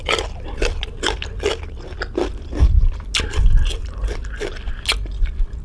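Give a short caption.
Close-miked crunching and chewing of firm, unripe green ambarella fruit dipped in shrimp paste: a run of irregular crisp crunches, a few of them louder.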